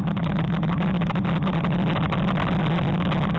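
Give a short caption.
Loud, steady wind rush and road rumble on a bicycle-mounted camera's microphone while riding at about 23 mph.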